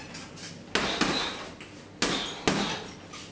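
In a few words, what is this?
punching bag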